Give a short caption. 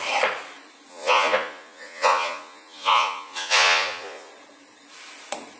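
Knife cutting an avocado on a wooden cutting board.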